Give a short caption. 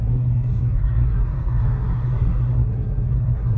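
Ford Mustang convertible driving with the top down: a steady low engine and road drone with wind.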